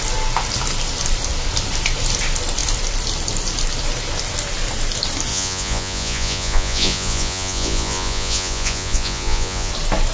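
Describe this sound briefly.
Batter-coated chickpeas deep-frying in hot oil: a steady sizzle full of small, sharp crackles and pops as handfuls are dropped into the oil.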